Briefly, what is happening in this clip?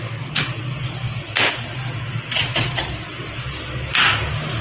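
Steel tumbler pressed down through rolled dough, knocking sharply on the wooden board beneath: about six separate knocks at uneven intervals, over a low steady hum.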